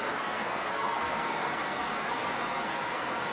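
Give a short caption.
Airliner jet engines running steadily.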